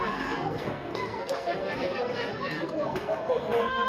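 Excited chatter of several people talking over one another, with a few short sharp clicks.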